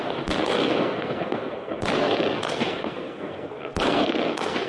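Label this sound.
fireworks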